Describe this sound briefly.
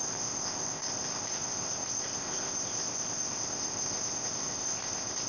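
Steady high-pitched trilling of insects.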